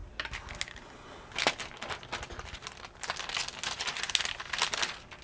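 Hands handling a laptop memory stick and the laptop's plastic underside as the stick is pulled from its slot: a run of small clicks, taps and rustles, busiest from about two and a half to four and a half seconds in.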